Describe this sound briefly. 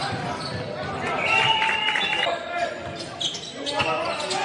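Live basketball game sound in a gym: a ball bouncing on the hardwood court amid players' voices and calls.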